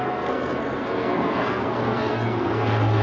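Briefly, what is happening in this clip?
Alenia C-27J Spartan twin-turboprop transport flying past low overhead, its Rolls-Royce AE 2100 engines and propellers making a steady droning tone.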